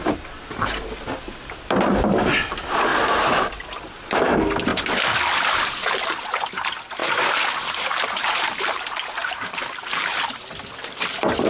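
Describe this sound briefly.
Water splashing and sloshing in a series of short, uneven strokes.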